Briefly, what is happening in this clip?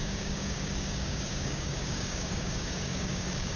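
Heavy wind noise buffeting the camera microphone on a Triumph Tiger 800 XRX at steady cruising speed, with the bike's three-cylinder engine humming evenly underneath.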